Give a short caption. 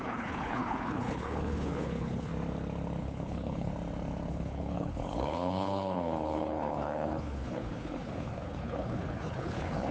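Mazda rotary engines revving hard and accelerating, the revs sweeping up and down again and again.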